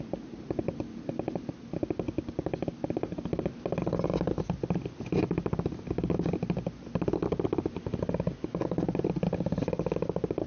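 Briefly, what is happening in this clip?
Spiky massage ball rolled by hand across a bamboo board.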